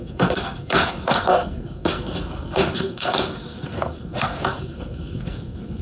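Light handling sounds at a plastic high-chair tray as a small wooden toy piece is picked up and set down: about a dozen short clicks and taps over the first five seconds, the loudest about a second in.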